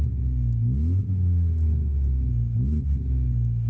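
VW Bora's 2.0 four-cylinder engine through a sport exhaust, blipped in short revs over idle. The pitch rises near the start, about a second in, and near three seconds. The note is a soft little rumble ("ronquinho, bem suave").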